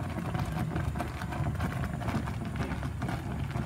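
Strawberry jam at a rolling boil in a stainless steel saucepan on a gas hob, its thick bubbles popping in quick, irregular small clicks over a low steady rumble.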